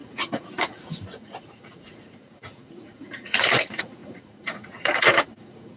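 Paper rustling as a letter is handled and unfolded: light scattered crinkles, then two louder rustles about three and a half and four and a half seconds in.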